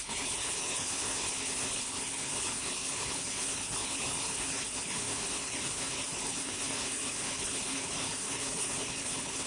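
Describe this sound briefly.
Log band saw at a sawmill running and sawing a rengas hardwood log into boards, a steady loud hiss of the blade through the wood.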